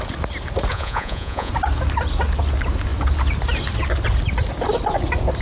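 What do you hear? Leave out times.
A flock of Silver Appenzeller Spitzhauben chickens clucking softly on and off as they forage, with short scattered calls.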